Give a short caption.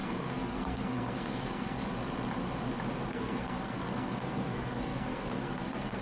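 Pen stylus tapping and clicking on a drawing tablet while writing by hand.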